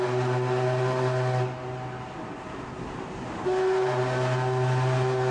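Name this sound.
ship's whistle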